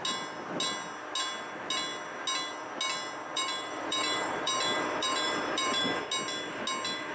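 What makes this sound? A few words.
crossing bell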